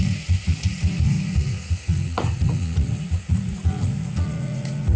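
A chef's knife slices garlic cloves on a wooden cutting board in quick, repeated strokes. Beef mince and onion sizzle steadily in the pans behind it.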